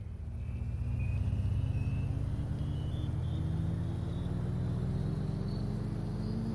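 An engine running, fading in and then climbing slowly and steadily in pitch.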